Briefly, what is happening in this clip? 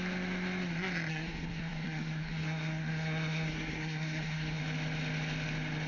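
Motorcycle engine running under way.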